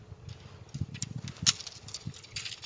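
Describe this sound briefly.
Tent poles and nylon tent fabric being handled during pitching: scattered clicks and scrapes of the pole sections.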